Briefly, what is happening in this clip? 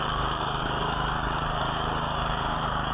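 Walk-behind tiller's small petrol engine running steadily under load as it tills garden soil.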